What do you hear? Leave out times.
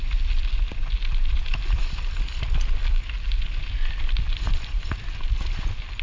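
Mountain bike riding a dirt and gravel trail: tyres crunching and crackling over the ground with scattered small clicks and rattles, under a steady rumble of wind on the microphone.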